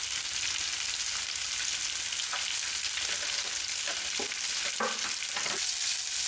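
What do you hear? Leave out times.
Diced food sizzling steadily in a frying pan.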